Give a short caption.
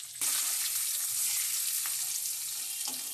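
Hard-boiled eggs sizzling in hot turmeric oil in a metal kadai as they are browned, with a spatula knocking and scraping against the pan now and then.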